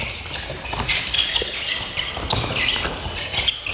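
Handball players' shoes squeaking and pounding on a wooden sports-hall court during a fast drill, with a few sharp knocks from the ball bouncing and being caught, echoing in the large hall.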